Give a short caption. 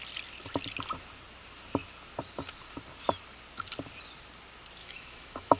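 Water splashing and sloshing in a shallow stream as someone wades.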